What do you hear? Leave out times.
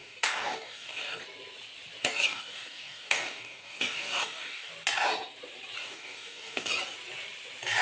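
Metal spatula scraping and clinking against a metal pan again and again as cauliflower and beaten eggs are stirred together, over a steady sizzle of frying.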